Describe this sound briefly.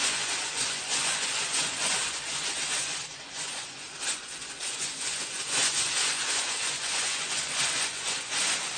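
Thin plastic bag crinkling and rustling steadily as diced potatoes and their oil marinade are kneaded inside it by hand.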